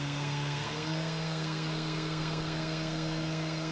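Pickup truck engine held at high, steady revs during a tyre burnout, over the hiss of spinning rear tyres; the revs step up a little about a second in and then hold.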